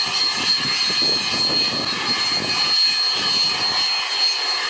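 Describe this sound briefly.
Jet-engine snow blower on a subway work train running steadily with a high, even whine as it blasts snow off the tracks.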